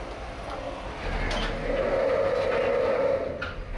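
OTIS Gen 2 lift car doors sliding shut under the door operator after the door-close button is pressed: a rumbling run with a hum that swells about a second in and is loudest in the middle, then a couple of clicks near the end as the doors come together.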